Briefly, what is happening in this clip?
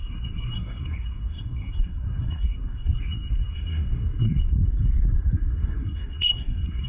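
Songbirds chirping over a low rumble of wind on the microphone, with a faint steady whine from a distant electric RC plane's motor and propeller, slowly falling in pitch.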